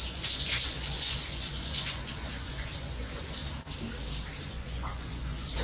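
Shower water running steadily and spattering on a person's head and hair as hair dye is rinsed out, inside a glass-doored shower cubicle.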